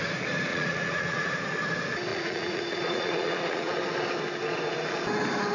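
Electric motor and geared drivetrain of an Axial SCX6 1/6-scale RC rock crawler whining at low speed as it crawls over rock, over a steady hiss. Near the end the whine rises in pitch.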